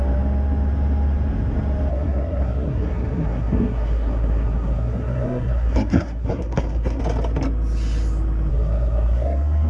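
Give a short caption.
Volvo L60E wheel loader's diesel engine running under load, its revs rising and falling repeatedly as the machine drives and works the bucket.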